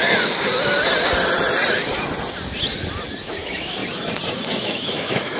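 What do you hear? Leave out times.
Brushless electric RC off-road trucks running on a dirt track: a high-pitched motor whine that rises and falls as they accelerate and brake, over tyre and gravel noise, louder several times as cars pass close.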